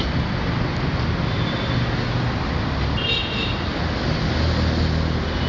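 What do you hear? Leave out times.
Steady city street traffic with engines running past, and vehicle horns honking many times in short toots.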